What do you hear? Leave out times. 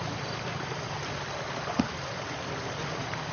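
Stream water rushing steadily over rocks below a culvert outflow, with a single sharp click late on.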